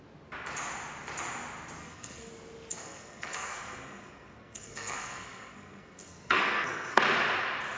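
Electro-mechanical baboon automaton at work: a run of about eight sharp clacks, each ringing on briefly in the large empty room, the last two, near the end, loudest.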